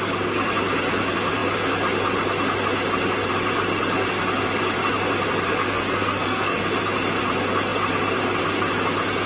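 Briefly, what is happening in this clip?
Hoover DynamicNext washing machine taking in water during its saturation stage: a steady rush of water through the inlet with a low hum.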